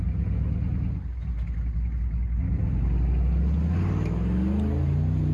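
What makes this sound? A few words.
truck engine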